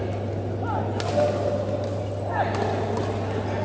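Badminton rally: sharp racket hits on the shuttlecock, the loudest about one and a half seconds in and again about two and a half seconds in, with short shoe squeaks on the court floor, over a steady low hum and background chatter.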